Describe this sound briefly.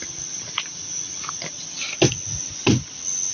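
Steady high-pitched chirring of insects such as crickets.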